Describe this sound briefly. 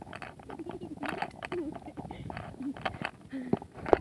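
Rubbing and knocking of a phone microphone pressed against skin and clothing as the wearer moves, irregular sharp knocks over a low rumble, with indistinct voices.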